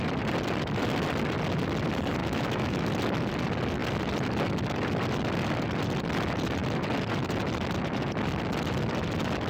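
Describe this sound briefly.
Motorcycle running steadily at road speed, with wind rushing over the microphone.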